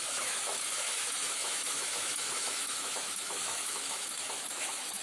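Curry masala sizzling in a metal kadai while a metal spatula stirs and scrapes through it, with irregular clicks and knocks of the spatula against the pan.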